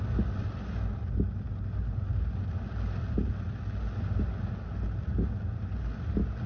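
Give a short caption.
Gusty hurricane squall wind buffeting the microphone as a heavy, constantly fluctuating low rumble, over a hiss of wind-driven rain, with many short faint taps throughout.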